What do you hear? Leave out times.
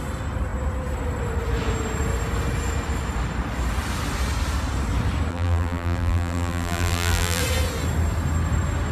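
Graupner Alpha 250 racing quadcopter's brushless motors and propellers buzzing as it flies.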